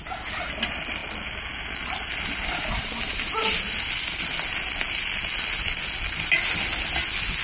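Food sizzling steadily in a cast-iron cauldron over a wood fire while a metal slotted spoon stirs it. The sizzle gets a little louder about three seconds in, and there is one sharp click of the spoon near the end.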